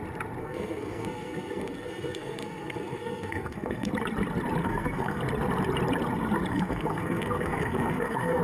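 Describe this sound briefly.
Scuba regulator breathing heard underwater.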